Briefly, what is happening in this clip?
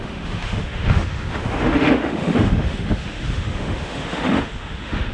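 Wind buffeting the camera microphone as skis hiss and scrape over chopped-up snow on a downhill run.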